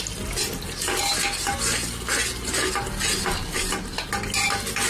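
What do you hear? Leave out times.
Onion paste frying in hot oil and ghee with whole spices.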